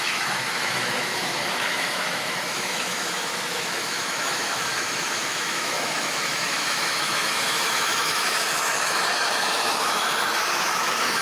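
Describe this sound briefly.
Model railway trains running.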